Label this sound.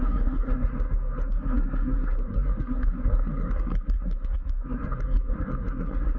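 wind noise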